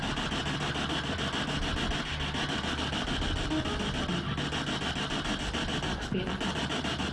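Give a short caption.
P-SB7 spirit box sweeping through radio stations: a continuous, rapidly chopped radio static that runs steadily, with no clear words coming through.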